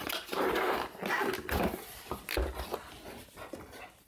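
Cardboard product box being opened by hand: the lid's tab is pulled free and the lid lifted, with scraping and rustling of card and scattered clicks, then two dull knocks, the louder about two and a half seconds in.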